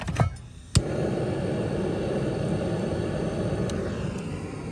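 Split firewood knocking as it is set in place, then a sharp click about a second in and a steady rushing hiss for about four seconds as the fire is lit. The hiss thins out near the end and stops abruptly.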